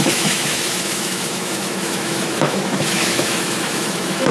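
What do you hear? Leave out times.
Chili sauce with garlic sizzling in a nonstick frying pan while a wooden spatula stirs and scrapes it, with a few sharp knocks of the spatula against the pan.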